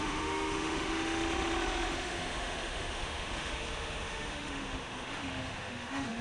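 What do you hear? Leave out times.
MK Indy kit car's engine heard from the open cockpit on track, the revs climbing under acceleration and falling away under braking.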